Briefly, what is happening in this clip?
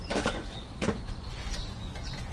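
A few sharp knocks and rattles from a white tubular step ladder being picked up and handled.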